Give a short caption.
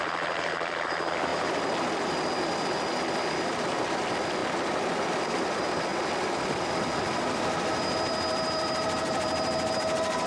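Light helicopter's rotor and engine running steadily: a rapid blade chop with a steady whine on top.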